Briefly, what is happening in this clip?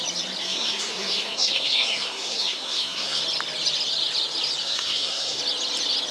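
Outdoor chorus of many small birds chirping, a dense, continuous twittering.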